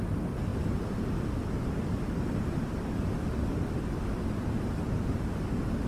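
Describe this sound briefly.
Waterfall and river water rushing in a steady, unbroken deep wash of noise, with no single splashes or other sounds standing out.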